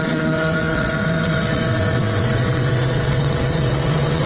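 Prostock 800 snowmobile's 800cc two-stroke engine running hard, heard from an onboard camera, holding a steady high pitch.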